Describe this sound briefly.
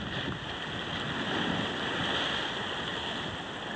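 Sea swell surging and washing against the base of a sandstone rock ledge: a steady churning surf noise.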